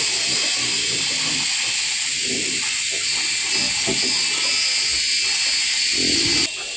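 A steady, high-pitched drone of forest insects, with soft low grunts and snuffling from young wild boars. The whole sound drops abruptly near the end.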